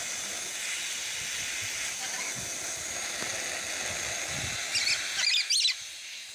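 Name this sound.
lorikeet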